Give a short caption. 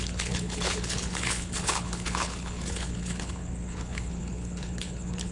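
Foil trading-card packs being torn open and their wrappers crinkled, with cards handled and set down on a stack.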